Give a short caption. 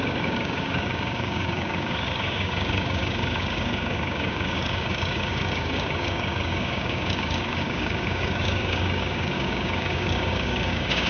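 Sonalika DI 750 tractor's diesel engine running steadily, with a couple of brief knocks.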